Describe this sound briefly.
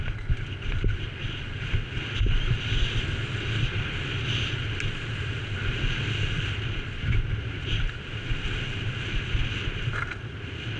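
Downhill mountain bike ridden fast down a rough dirt trail: steady wind rush over the camera microphone with tyre and chain rattle, broken by about half a dozen sharp knocks as the bike hits bumps and lands.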